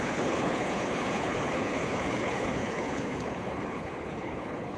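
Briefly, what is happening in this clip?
Shinkansen bullet train passing at high speed.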